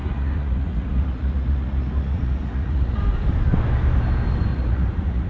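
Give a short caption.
City road traffic: a steady rumble of passing cars.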